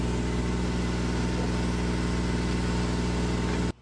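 A heavy engine idling at a steady speed: a constant low hum with no change in pitch. It cuts out abruptly near the end, and a quieter engine sound comes in and slowly grows louder.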